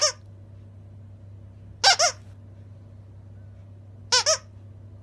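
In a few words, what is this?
squeaky toy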